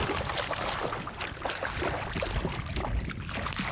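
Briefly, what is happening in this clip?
Water splashing and lapping against a kayak's hull, with scattered light knocks and clicks.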